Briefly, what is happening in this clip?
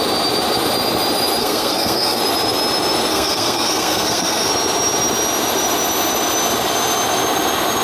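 Small RC turbine jet engine running on Jet-A kerosene after start-up. Its turbine whine climbs steadily in pitch over a steady jet rush as the ECU adapts to the new fuel and works toward target speed.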